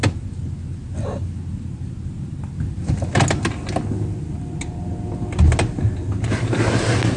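Cats moving around a car's front seats and console: scattered clicks and rustles of paws and claws on plastic and upholstery, with a heavier thump about five and a half seconds in, over a low steady hum in the cabin.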